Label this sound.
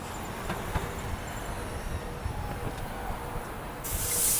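traffic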